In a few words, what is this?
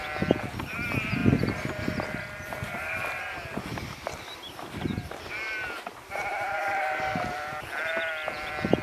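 sheep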